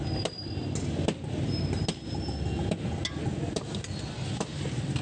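Sharp metallic clinks and knocks, irregular and about one a second, of a steel bowl and utensils striking a large steel mixing bowl, over a steady hum of street noise.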